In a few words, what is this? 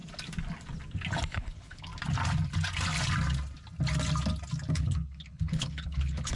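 water splashing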